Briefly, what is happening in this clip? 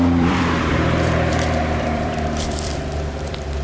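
A car drives past on the street.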